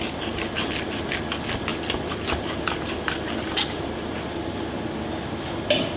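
Knife blade scraping and sawing against a cutting board in quick, regular strokes, about five or six a second, as plaice fillets are skinned; the strokes stop a little past halfway, and there is one sharp knock near the end. A steady hum runs underneath.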